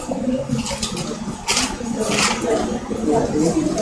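Bible pages being rustled and turned while looking up a passage, with a couple of clearer page-flip rustles partway through, under faint background voices.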